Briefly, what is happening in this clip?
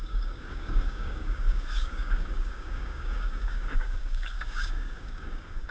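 Wind buffeting the microphone in gusts over choppy water slapping a drifting boat's hull, with a few light clicks.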